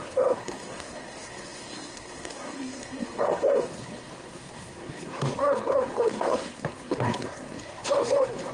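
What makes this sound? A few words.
animal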